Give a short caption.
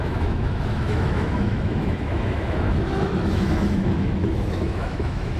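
Covered grain hopper cars of a Kansas City Southern freight train rolling slowly past at close range as it creeps up a grade: a steady heavy rumble of steel wheels on rail, with intermittent clicks as the wheels pass over the rail joints.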